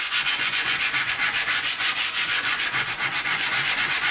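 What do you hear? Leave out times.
Hand sanding of a metal bicycle frame tube with abrasive paper: rapid back-and-forth rubbing strokes scouring old paint off toward bare metal. A few light handling knocks come first.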